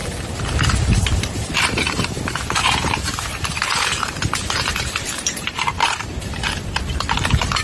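Irregular clinking and crunching of broken window glass and storm debris, in clusters about once a second, over a low wind rumble on the microphone.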